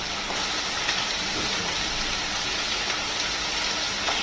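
Breaded chicken breast pieces frying in very hot oil in a pan: a steady sizzle.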